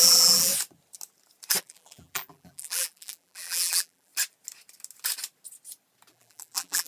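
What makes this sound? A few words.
power drill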